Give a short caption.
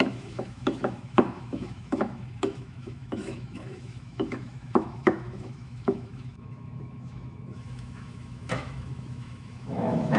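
Spoon stirring in a cooking pot, a string of sharp knocks and scrapes against the metal over a steady low hum.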